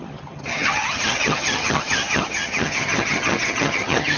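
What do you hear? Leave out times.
Electric flapping drive of a large robotic dragon ornithopter.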